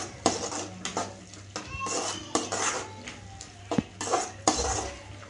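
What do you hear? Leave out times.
Metal spatula scraping and knocking against an aluminium kadai in irregular strokes while stirring a thick tomato-onion masala.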